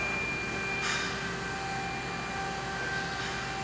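Steady hum of workshop machinery or ventilation, with several held tones over an even rushing noise. A brief rushing burst comes about a second in.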